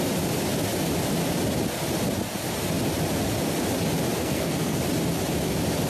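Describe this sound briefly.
Steady rushing noise with no distinct events, strongest in the low-to-middle range, like a fan or room hiss on the recording.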